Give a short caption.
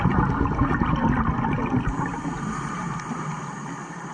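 Scuba diver breathing through a regulator underwater, heard through a camera housing: long rumbling spells of exhaled bubbles alternating with a high hiss of inhalation, about four breaths.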